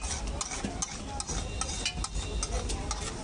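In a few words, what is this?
spatula on griddle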